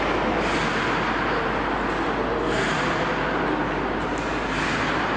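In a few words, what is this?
ice skates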